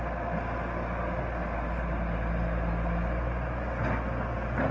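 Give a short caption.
Hyundai Robex 130-W wheeled excavator's diesel engine running steadily, its note stepping slightly as it swings and works the boom.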